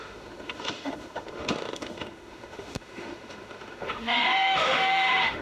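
Sharp clicks and knocks of an AC service hose coupler being worked onto a car's air-conditioning service port, which will not seat. Near the end, a loud held, wavering voice-like call of about a second and a half drowns it out.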